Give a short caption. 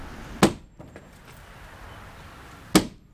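A long-handled lifting jack being worked to raise a wooden chicken coop.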